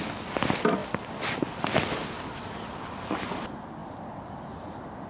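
Pond water splashing and running off a landing net as it is lifted out, with several sharp knocks and rattles. About three and a half seconds in it gives way to a quieter, steady open-air background.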